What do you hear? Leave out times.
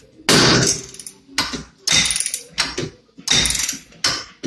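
Repeated metal-on-metal blows of a slide hammer on a jaw puller clamped to a car's rear wheel hub, driving the hub out of the wheel bearing.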